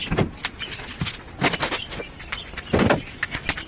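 Scattered clinks and knocks of metal kitchenware being handled, with the two sharpest knocks about three seconds in and another shortly after, over a steady hiss.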